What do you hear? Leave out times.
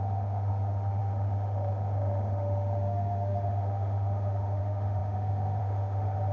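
Washing machine running steadily: a constant low hum with a slightly wavering motor whine above it.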